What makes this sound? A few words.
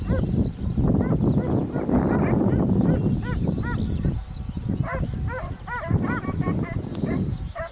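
animal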